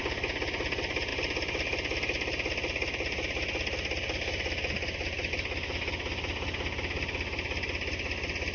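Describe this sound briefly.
Tractor engine running steadily at constant speed, driving a tractor-mounted crop sprayer's pump while spraying is under way.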